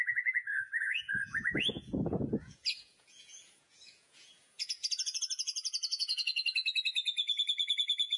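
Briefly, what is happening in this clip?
White-rumped shama singing its loud 'kretekan', fast rattling trills. A long run slides down in pitch.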